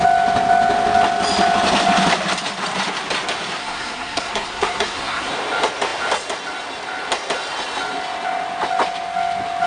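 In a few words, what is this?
level crossing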